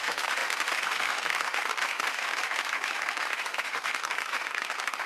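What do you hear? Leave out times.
Audience applauding.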